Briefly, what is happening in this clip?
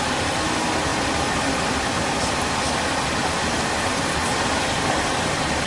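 Steady, even background noise with no distinct events, like a constant hiss or fan-like rush.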